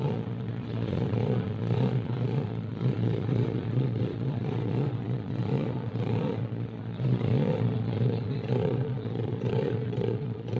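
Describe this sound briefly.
Engines of two modified automatic scooters revving in repeated blips as the riders crawl along in a slow drag race.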